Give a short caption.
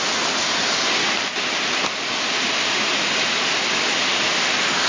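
Waterfall and cascading mountain stream: a steady, loud rush of water pouring over rock.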